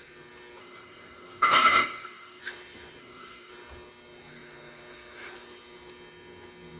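A faint steady electrical hum, broken about one and a half seconds in by one brief, loud rustle, with a small click about a second later.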